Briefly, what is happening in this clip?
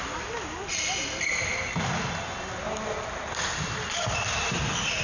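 Indistinct voices echoing in a large sports hall, with a few scattered thumps.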